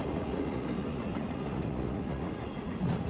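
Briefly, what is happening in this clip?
Freight train's autorack and flatcar cars rolling past at speed: a steady rumble with the clickety-clack of the wheels on the rails.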